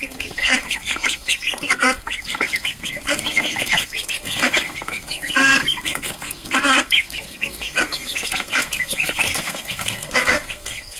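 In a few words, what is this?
duckling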